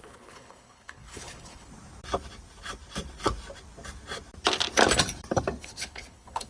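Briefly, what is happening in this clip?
Table saw cutting kerfs into a wooden 4x4 block, its pitch dipping and recovering over and over as the wood is fed across the blade, to clear material for a spigot notch.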